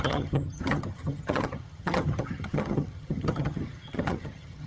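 Irregular knocks and thuds in a small aluminum boat, a few each second, with a low rumble about two seconds in.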